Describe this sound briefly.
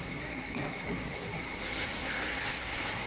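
Boiled glass noodles and their hot water being tipped from a large stock pot into a plastic colander, over a steady rumble with a faint hum. A few knocks along the way.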